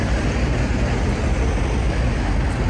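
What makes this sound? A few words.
traffic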